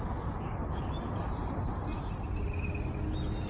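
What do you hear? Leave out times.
Outdoor ambience: a steady low rumble of open-air noise, with faint bird chirps and calls over it.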